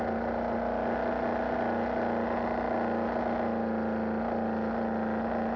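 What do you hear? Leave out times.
A boat's big exposed inboard engine, with a blower on top, running steadily.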